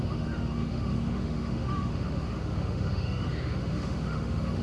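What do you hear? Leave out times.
Steady low drone of ship or harbour machinery carrying across the water, with scattered short bird calls over it.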